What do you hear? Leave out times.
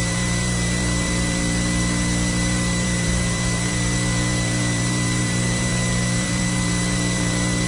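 Steady electrical hum with a faint high whine over low room tone; nothing else happens.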